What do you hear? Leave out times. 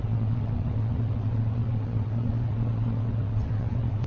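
Steady low hum over a deep rumble: constant machine-like background noise that does not change.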